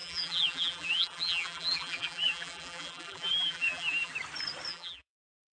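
Oriental magpie-robin singing: a quick string of varied clear whistles and chirps, rising, falling and wavering in pitch, that cuts off suddenly about five seconds in.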